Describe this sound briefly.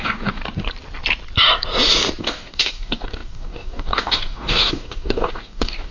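Close-miked eating of spicy beef bone marrow: wet chewing and mouth sounds, with a metal spoon scraping and clicking inside the split bone. A dense, unbroken run of short clicks and smacks.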